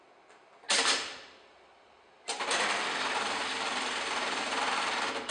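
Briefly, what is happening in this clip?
Garudan computer-controlled pattern sewing machine.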